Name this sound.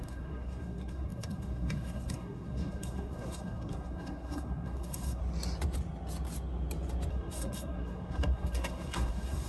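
squeegee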